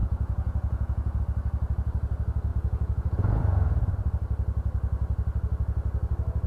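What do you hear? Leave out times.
TVS Ntorq 125 scooter's single-cylinder engine idling.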